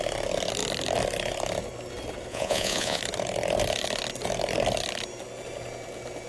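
Electric hand mixer on its lowest speed, beaters churning thick molasses batter in a plastic bowl: a steady motor whir with the beater noise rising and falling in uneven surges, easing off for the last second or so.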